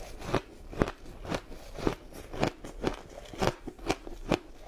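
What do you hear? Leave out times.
Close-up crunching of refrozen shaved ice being bitten and chewed.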